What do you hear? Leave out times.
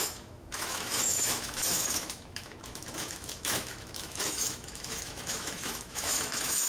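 Clear plastic parts bag crinkling as it is cut open, and metal furniture hardware (bolts, cam-lock nuts, brackets) and wooden dowels clattering into a plastic tub, in irregular bursts.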